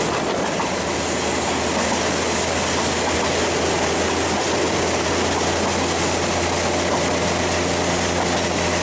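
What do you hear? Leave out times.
Passenger train of the State Railway of Thailand running along the line, heard at an open carriage window: steady rolling wheel and wind noise.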